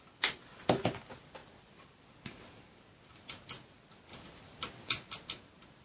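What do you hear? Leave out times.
Small scattered clicks, taps and scrapes of screws and a small screwdriver against a plastic and metal drive tray as a drive is fitted into it by hand.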